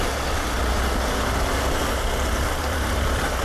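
Hero XPulse 200 motorcycle's single-cylinder engine running steadily as it is ridden along a muddy trail, with a hiss of wind and riding noise over it.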